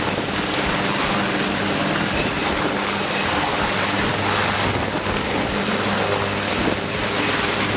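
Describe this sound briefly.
Bell AH-1Z Viper attack helicopter's rotor and twin turboshaft engines running steadily at close range.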